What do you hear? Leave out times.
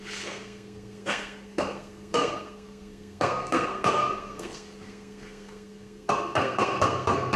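Mallet striking a chisel into a plaster waste mold, chipping it away from the cast beneath.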